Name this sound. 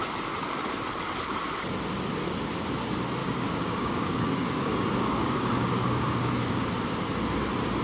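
stream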